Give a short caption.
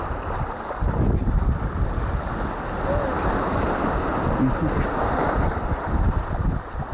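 Surf washing onto a pebble and sand shore.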